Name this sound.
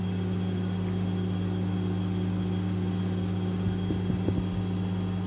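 hum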